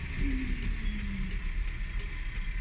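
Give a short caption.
Steady rumble and hiss from a burning van and idling traffic.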